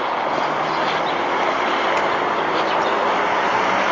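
Street traffic noise: a steady hiss of vehicles on the road with a faint low hum, slowly growing louder.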